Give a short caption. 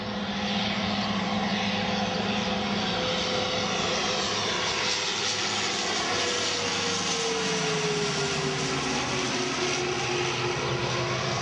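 A twin-engine jet airliner passes low on landing approach.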